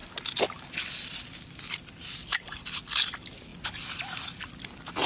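Wet squelching, scraping and dripping in wet sand and shallow tidal water as rubber boots, hands and metal crab tongs work the mud. Irregular clicks, with a louder slosh about five seconds in.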